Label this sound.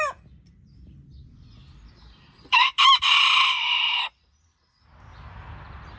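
rooster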